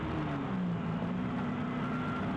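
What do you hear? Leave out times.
327 cubic-inch small-block Chevy V8 in a 1971 Datsun 240Z, heard loud from inside the cabin under hard driving on track.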